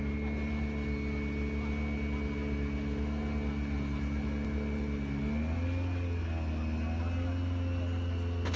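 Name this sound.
rally car engine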